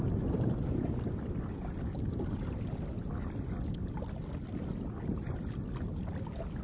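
Wind buffeting a GoPro action camera's microphone on a kayak, a steady low rumble.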